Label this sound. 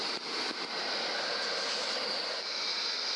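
air rifle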